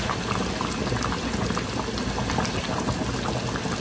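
Pot of food boiling on a hot stove: a steady bubbling dotted with many small pops.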